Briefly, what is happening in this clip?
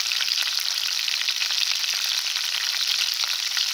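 Whole perch frying in hot oil in a frying pan: a steady sizzle with fine crackling.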